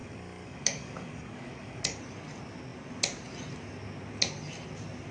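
Kitchen knife cutting a log of soft dough into pieces, the blade striking the stone board at each cut: four sharp clicks about a second apart.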